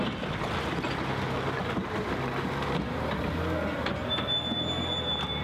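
Liebherr L566 wheel loader's diesel engine working under load as the loader pushes through brick rubble and backs away, its engine note shifting as it goes. Rubble knocks near the start, and a brief high squeal about four seconds in.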